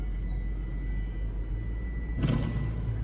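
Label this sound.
tear gas launcher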